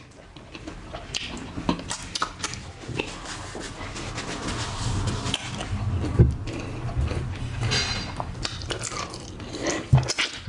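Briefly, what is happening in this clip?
Close-up sounds of a person eating fish by hand: chewing, lip smacks and wet mouth clicks at an irregular pace, with fingers being sucked clean.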